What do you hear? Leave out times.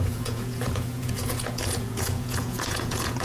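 Plastic air filter cover of an Echo SRM-225 string trimmer being unscrewed and worked off by hand: a run of small, irregular plastic clicks and taps.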